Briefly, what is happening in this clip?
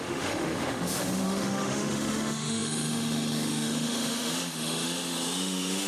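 John Deere pulling tractors' turbocharged diesel engines at full throttle hauling a weight sled down the track.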